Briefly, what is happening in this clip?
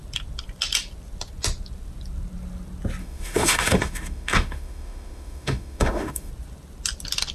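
Plastic LEGO bricks being snapped together and loose pieces picked up from a wooden table: many sharp irregular clicks, with a few longer scraping rubs where pieces slide against each other.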